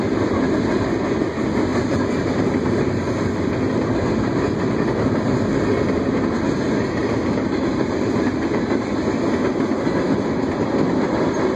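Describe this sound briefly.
Freight train of tank cars rolling steadily past at speed, a continuous rumble and clatter of steel wheels over the rail joints.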